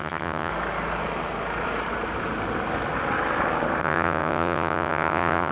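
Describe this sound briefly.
Steady rushing roar of a lava fountain jetting from a small fissure-eruption spatter cone.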